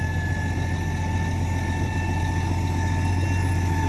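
Heavy engine idling steadily: a low drone with a steady high whine above it.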